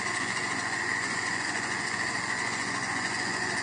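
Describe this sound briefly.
Small engine of a walk-behind wheat reaper running steadily under load as its cutter bar mows standing wheat, with a steady high-pitched whine.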